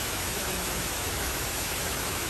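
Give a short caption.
Steady, even rushing noise with no change in level, with faint brief murmurs of distant voices a few times.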